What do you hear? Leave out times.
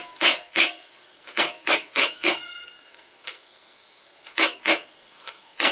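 Small hammer tapping small nails through round wooden discs into a pine board: several short bursts of quick strikes.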